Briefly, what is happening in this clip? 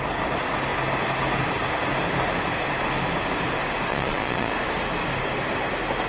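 KiHa 185 series diesel railcars running past at a distance: a steady rolling rumble with a low diesel engine hum.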